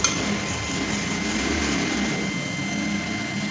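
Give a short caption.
Metal ladle stirring a simmering chicken stew in an aluminium pot.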